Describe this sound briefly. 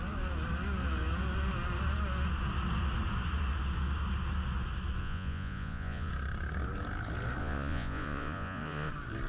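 Two-stroke KTM XC-W 150 dirt bike engine running at high revs, heard close from the rider's helmet, its pitch rising and falling with the throttle.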